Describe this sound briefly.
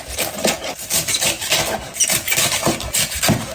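Kitchen knife cutting an onion on a plastic cutting board: a string of slicing strokes.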